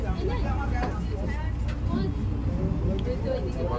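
Boat engine running with a steady low rumble, under people talking.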